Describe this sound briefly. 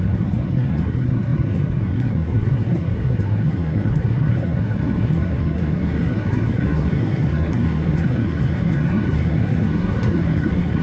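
Steady jet engine and airflow noise inside the cabin of a Boeing 737 climbing after take-off.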